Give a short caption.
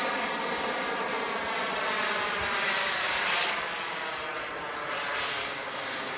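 Kingtech K102 model jet turbine of a radio-controlled Mirage 2000 running at flight power as the jet flies past.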